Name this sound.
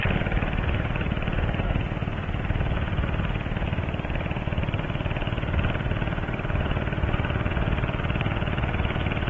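engine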